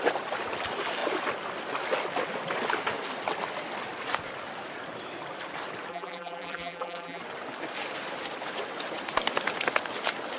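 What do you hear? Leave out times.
Shallow rocky river rushing steadily.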